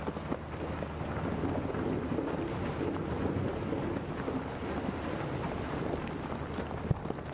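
Shantui bulldozer working: a steady low engine rumble under a dense, continuous crackle of earth and debris being pushed.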